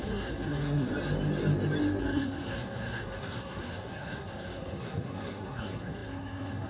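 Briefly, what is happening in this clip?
A machine motor hums steadily at several fixed pitches.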